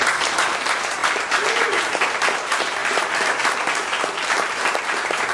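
Audience applauding, the clapping breaking out all at once and holding steady.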